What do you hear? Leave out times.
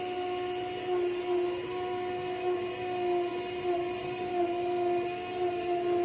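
Rotary-tool spindle of a small desktop CNC router running steadily at high speed as its bit engraves into a slice of log: a steady whine with the rasp of the cut.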